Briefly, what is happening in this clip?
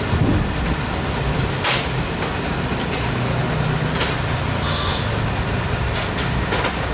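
Steady low rumble of the railway overhead-line maintenance car standing by. Several sharp metallic clanks come from crew working hardware on the overhead catenary wire.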